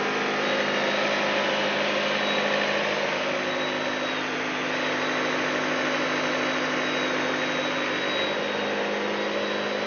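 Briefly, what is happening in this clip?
Portable sawmill's engine running steadily, its pitch and tone shifting a few times.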